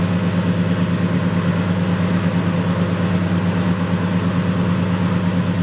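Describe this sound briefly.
A 1970 Dodge D100 pickup's 318 cubic-inch V8 idling steadily.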